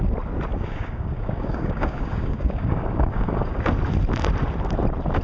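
Strong wind buffeting the microphone over choppy water, with irregular splashes of waves slapping against the kayak's hull.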